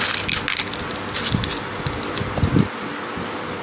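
Background sound with a steady buzz, a cluster of light clicks and rustles in the first second, and a few soft low thumps. One short falling whistle comes about two and a half seconds in.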